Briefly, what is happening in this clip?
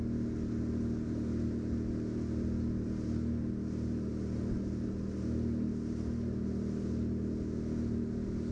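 Jet ski engine running at speed with a steady drone.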